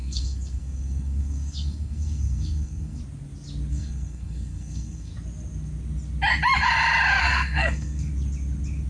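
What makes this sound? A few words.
junglefowl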